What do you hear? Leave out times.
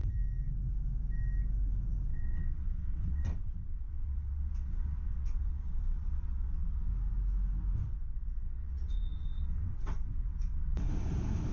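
Tram heard from the driver's cab.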